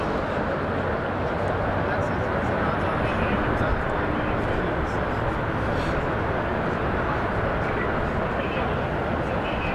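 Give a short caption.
Busy city street sound.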